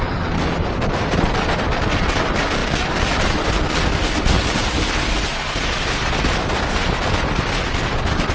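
Heavy wind rushing and buffeting over the microphone of a motorcycle at speed, a steady deep rumble with no clear engine note standing out.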